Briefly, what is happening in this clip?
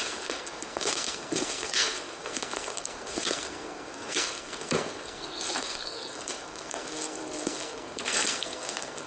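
Footsteps crunching and snapping through dry twigs and dead branches on the forest floor, an irregular series of cracks and rustles.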